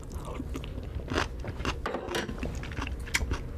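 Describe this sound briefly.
Close-miked chewing of ramen noodles: steady moist smacking and clicking of the mouth.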